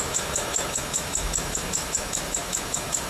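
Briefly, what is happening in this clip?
Antique Waltham Grade No. 1 pocket watch's lever escapement ticking faintly, in a rapid, even beat: the watch is running.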